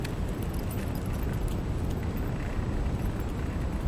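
Outdoor handheld recording: a steady low rumble of wind and handling noise on the microphone, with faint scattered light clicks and clinks.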